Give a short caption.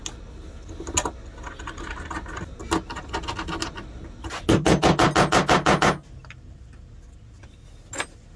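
Drill press running and boring into a plywood block.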